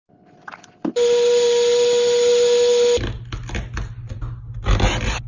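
Electric dual-action polisher running steadily with a constant whine for about two seconds, then stopping abruptly. Scattered rubbing and handling knocks follow over a low hum.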